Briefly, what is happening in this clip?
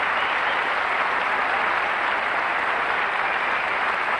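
Large audience applauding steadily, a dense, even clapping with a few faint voices calling out over it.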